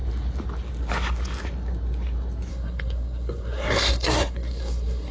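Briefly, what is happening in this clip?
Close-up eating sounds: chewing a mouthful of natto, raw bonito and rice, with scattered short clicks and knocks.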